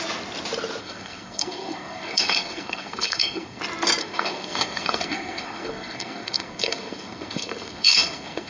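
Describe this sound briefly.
Spoons clinking against ceramic plates and bowls as people eat, in scattered knocks and clatters.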